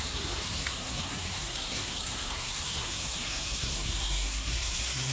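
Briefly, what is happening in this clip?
Steady trickle and splash of water running in a backyard koi pond's waterfall.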